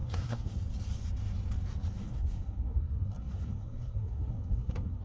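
Cross stitch kit papers and picture card handled by hand: a few faint rustles and soft taps, most of them in the first second, over a steady low hum.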